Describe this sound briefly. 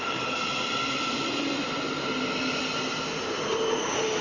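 Thameslink Class 700 Desiro City electric multiple unit pulling out past the platform close by. Its wheels rumble on the rails under the whine of its electric traction equipment, which gives several steady tones over a loud, even noise.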